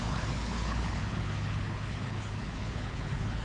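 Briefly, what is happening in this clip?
Road traffic.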